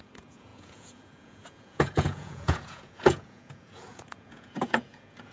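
Hands handling the wooden subwoofer cabinet and its rear-panel connectors: a series of sharp knocks and clicks about one and a half seconds in, another a little later, and a pair near the end.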